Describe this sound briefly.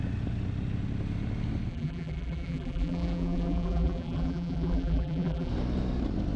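Large twin-cylinder adventure motorcycle's engine running under way with wind rush, the engine note rising and falling with the throttle through the bends.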